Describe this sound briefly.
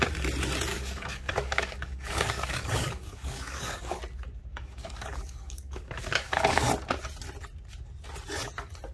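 Sublimation transfer paper being peeled and torn off a journal cover it has stuck to after a too-hot press.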